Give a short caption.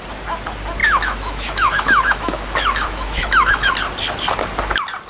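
Small pet finches calling, a busy run of short, falling chirps from several birds overlapping one another.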